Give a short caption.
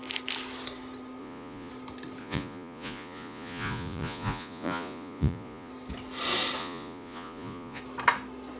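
Scattered light clicks, knocks and rustles of hands handling an open stereo receiver's chassis and wiring on a workbench, over a steady low hum.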